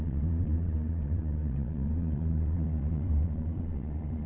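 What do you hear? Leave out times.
Steady low rumble of a car driving at road speed, engine and tyre noise heard from inside the cabin.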